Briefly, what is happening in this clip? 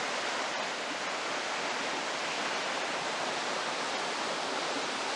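Steady rush of water from a small waterfall cascading over rocks: a loud, even hiss-and-splash with no breaks.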